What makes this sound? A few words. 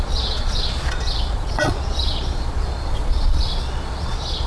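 chirping animal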